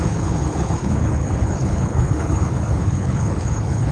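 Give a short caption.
Crickets chirring steadily in a high, thin even tone over a low, steady background rumble.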